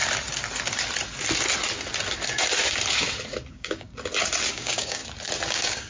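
Small clear plastic bags of diamond-painting drills crinkling and rustling as they are sorted through by hand. The rustling is irregular, with a brief lull about three seconds in.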